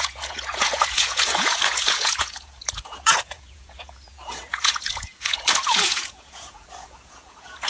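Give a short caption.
A small child in rubber boots stomping and splashing through a muddy puddle: irregular wet splashes and sloshing of muddy water, at an uneven pace.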